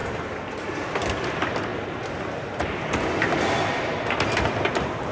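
Foosball table in play: sharp, irregular clacks of the ball striking the plastic figures and the table walls, with the steel rods sliding and knocking as the players work them.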